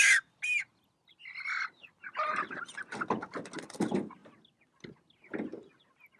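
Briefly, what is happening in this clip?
A flock of Cornish cross broiler chickens clucking.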